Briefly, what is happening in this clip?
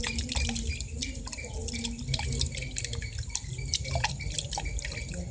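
Small solar-powered fountain jet falling into a shallow pool, with a continuous patter of splashing drips over a steady low rumble.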